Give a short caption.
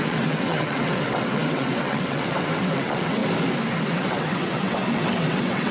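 A freight train of Hbbillns covered sliding-wall wagons rolling past close by: a loud, steady rumble of steel wheels on the rails.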